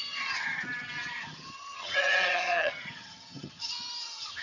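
Several hair sheep bleating, their calls overlapping one after another. The loudest call, about halfway through, drops in pitch at its end.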